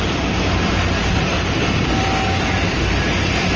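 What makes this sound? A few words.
boat engine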